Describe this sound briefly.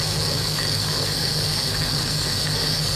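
Microlight aircraft engine and propeller running steadily in flight, very loud and constant, with a steady high-pitched whine over the low engine drone.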